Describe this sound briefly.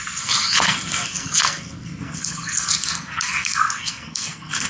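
Scattered crackles and clicks of dry leaves and ground litter being handled and rustled as macaques move and forage, with a few short rising chirps.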